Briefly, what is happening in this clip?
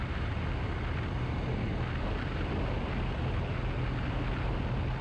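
BMW R1200GS Adventure's boxer twin engine running steadily under way, with wind rushing over the camera microphone.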